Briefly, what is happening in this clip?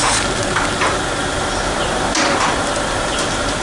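A plastic cage feeder with its cast lead weight being handled on a cloth-covered bench: a few light clicks.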